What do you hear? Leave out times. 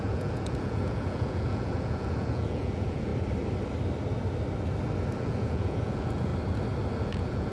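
Steady low hum and rumble inside a stopped car's cabin, its engine idling.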